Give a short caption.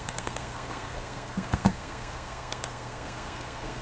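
A few light clicks from computer keys or a mouse.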